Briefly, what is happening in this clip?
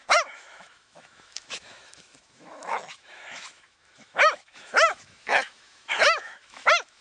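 A corgi-Labrador mix dog play-barking in the snow.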